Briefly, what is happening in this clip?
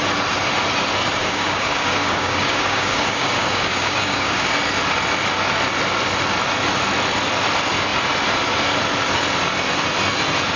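Steady construction-site din led by a Cat 330D L hydraulic excavator's diesel engine running as it digs.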